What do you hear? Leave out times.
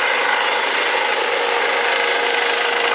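Airbus (Eurocopter) EC135 helicopter climbing away after take-off.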